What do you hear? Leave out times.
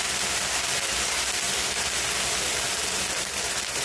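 Sliced cabbage, carrot and mushrooms sizzling as they cook in a stainless steel pot: a steady hiss with scattered small pops.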